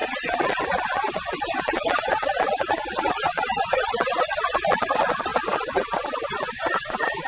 Bijapur, Gol Gumbaz, Dome
India, Karnataka, Bijapur, Gol Gumbaz, mausoleum, Dome, echoe